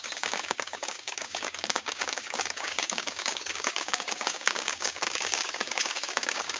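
Very heavy rain falling: a dense, even crackle of many drops.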